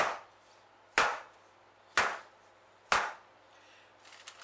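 A 20 cm springform cake tin full of cheesecake filling picked up and dropped four times: a sharp knock about once a second.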